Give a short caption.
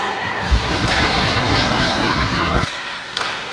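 Live ice hockey game sound in an arena: sticks, skates and puck in play around the net, with thuds over a steady crowd noise.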